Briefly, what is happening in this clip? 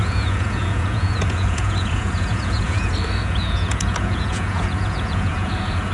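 Small birds chirping repeatedly over a steady low rumble of distant farm machinery.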